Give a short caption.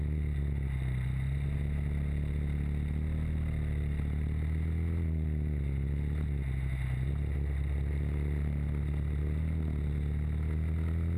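Briggs & Stratton World Formula four-stroke single-cylinder kart engine heard from on board at racing speed. Its revs climb steadily and drop briefly several times.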